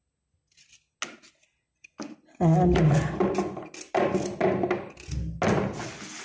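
A few light clicks and taps as small turnips are trimmed and the pieces dropped into a plastic colander, then a person's voice from about two and a half seconds in, with more clatter.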